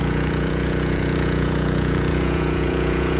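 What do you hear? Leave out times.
Honda FJ500 power weeder's single-cylinder four-stroke petrol engine running steadily at a constant speed, loud and close.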